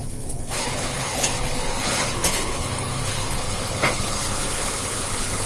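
Espresso machine steam wand hissing, starting sharply about a second in, with a wavering level.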